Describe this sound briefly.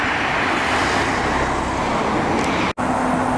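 Steady road traffic noise.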